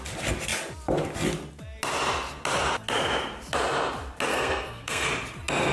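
Heavy cleaver chopping through bone-in pork on a wooden stump chopping block: about eight sharp strikes, roughly one every two-thirds of a second, starting about half a second in.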